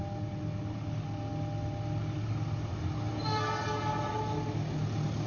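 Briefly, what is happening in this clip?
Passenger train sounding its horn in several blasts as it approaches.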